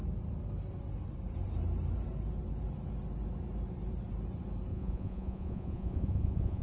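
Semi-truck's engine and road noise heard inside the cab while cruising, a steady low rumble.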